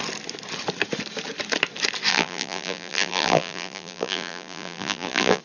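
Cardboard packaging of a Nexus 7 tablet box being pulled and worked loose by hand: scraping and rustling with several sharp knocks, the loudest about three and five seconds in.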